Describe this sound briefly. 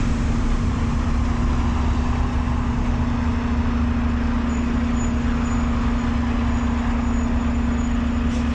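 Semi truck's diesel engine running as the truck rolls slowly, a steady deep drone with a strong hum.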